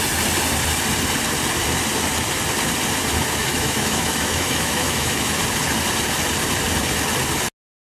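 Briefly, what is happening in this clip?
Thin waterfall pouring onto rock: a steady rush of falling water.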